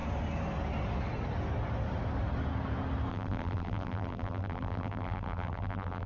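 Wind buffeting the microphone: a steady low rumble that flutters in loudness.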